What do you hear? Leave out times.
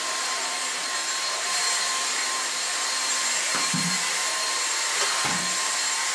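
Dyson cordless stick vacuum running steadily with a high motor whine.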